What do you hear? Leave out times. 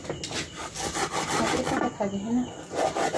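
Coconut being grated by hand against a wooden-handled grater into a metal pot.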